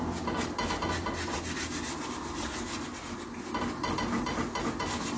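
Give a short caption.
Pastry brush rubbing oil over a chapati in a hot frying pan.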